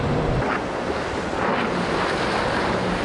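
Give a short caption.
Rough surf and wind on the microphone, with a few wave crashes, over the engine note of twin Mercury Racing 450 hp outboards that rises and falls in pitch as the boat runs through breaking inlet waves.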